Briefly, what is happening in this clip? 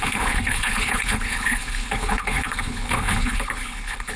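Strong wind buffeting the microphone and water rushing and splashing along the hull of a sailing yacht driving fast through rough seas. Scattered sharp clicks and knocks run through the noise.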